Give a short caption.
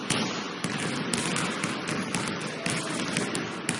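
A basketball game in play.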